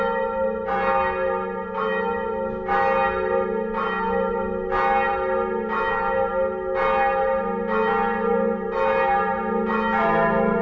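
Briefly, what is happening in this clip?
Swinging bronze church bells of a five-bell peal cast in 1947, heard close up in the belfry.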